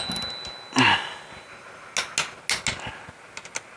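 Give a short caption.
Ratchet wrench clicking in short, irregular runs of sharp, light clicks while bolts on the timing gears are tightened.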